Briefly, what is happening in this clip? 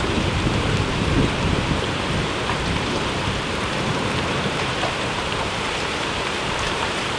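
Heavy rain falling steadily with rolling thunder.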